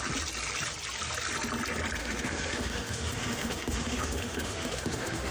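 Tap water running steadily into a bathtub full of bubble bath, splashing into the water.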